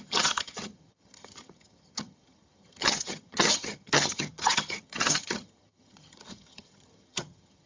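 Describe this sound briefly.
Slime being squished and pressed by fingers and hands.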